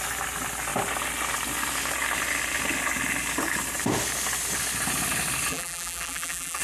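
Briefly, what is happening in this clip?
Breaded chicken wings frying in hot oil in a pan: a steady sizzle, broken by a few sharp knocks.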